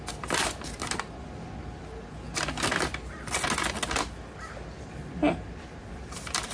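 Paper and cloth being handled: intermittent crinkling and rustling from a rolled piece of Aida cross-stitch fabric and its Charles Craft paper insert, in several short bursts.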